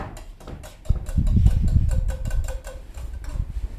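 Rapid, even ticking, about six ticks a second, with a loud low rumble coming in about a second in and fading out about two seconds later.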